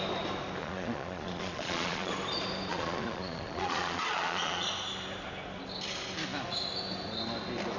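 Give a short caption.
Badminton rally in a large hall.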